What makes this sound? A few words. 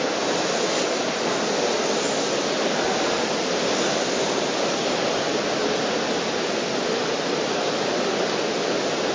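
drill rifle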